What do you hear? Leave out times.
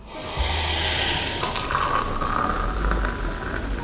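Coffee machine running steadily.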